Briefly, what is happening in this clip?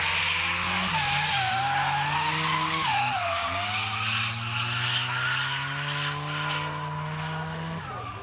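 Drift car's engine held at high revs through a long sideways slide, with the tyres squealing.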